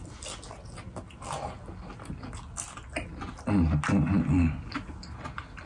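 Close-up crunching and chewing of a breaded, deep-fried butterfly shrimp, a run of small crackles. A little past the middle, a louder low "mm" hum of approval comes in over the chewing.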